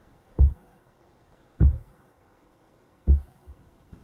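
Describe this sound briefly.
Mouse clicks on a computer, reaching the microphone as short dull knocks.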